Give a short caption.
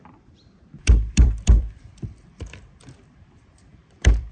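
Walnuts being cracked with a hand-held stone on a wooden tree stump: sharp knocks and shell cracks, often two to four strikes in quick succession.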